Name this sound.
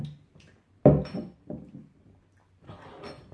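bottle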